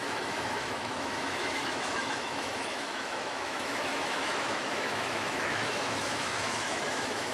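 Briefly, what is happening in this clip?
Double-stack container freight train passing close by: a steady noise of steel wheels running on the rails, with an occasional click and a faint wheel squeal now and then.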